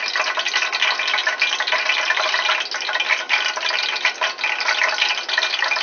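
Hot cooking oil sizzling and crackling steadily in a frying pan, with many small pops.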